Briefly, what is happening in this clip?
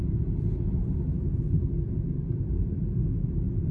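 Steady low rumble of road and engine noise heard from inside a moving car.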